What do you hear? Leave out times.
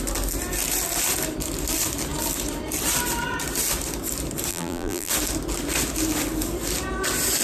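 A plastic bag crinkling and rustling in irregular bursts as clothes are handled and slid into it.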